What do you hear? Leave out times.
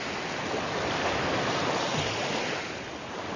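Small sea waves breaking and washing up a sandy beach.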